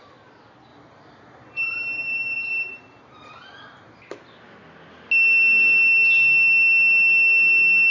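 Arduino current monitor's buzzer giving a steady high beep for about a second, starting about one and a half seconds in, then sounding again without a break from about five seconds in. The beeping is the alarm for the load current crossing the 0.2 A threshold as a bulb is unscrewed. A single click falls between the two beeps.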